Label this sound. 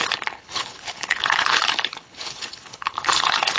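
slime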